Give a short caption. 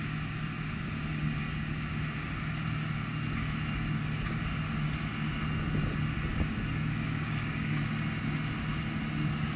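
A steady mechanical hum at a constant pitch, with a low drone and fainter higher tones.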